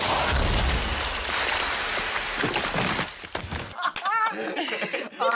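A sudden loud, noisy crash-like burst with a few knocks in it, lasting about three and a half seconds and cutting off abruptly. Men laughing follows near the end.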